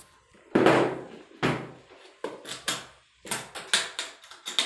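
Metal latches of a black hard carrying case being snapped open and the case handled and its lid lifted: a run of about ten sharp clicks and knocks, the loudest about half a second in.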